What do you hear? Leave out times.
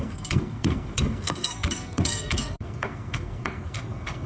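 Stone pestle pounding an herb paste in a stone mortar.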